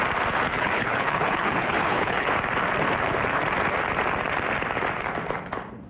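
Studio audience applauding: a dense, steady clatter of many hands clapping that dies away near the end.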